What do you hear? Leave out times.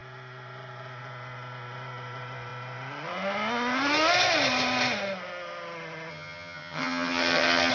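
Traxxas 3.3 two-stroke nitro engine in an RC truck on a roller stand, being broken in. It idles.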